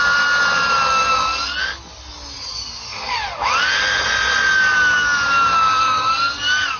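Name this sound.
electric drill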